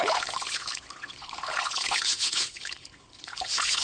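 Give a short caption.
Rice being washed by hand in a pot of water.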